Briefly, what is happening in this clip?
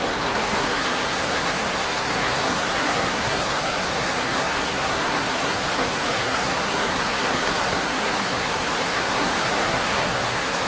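Steady, dense rainfall: an even hiss with no change in level.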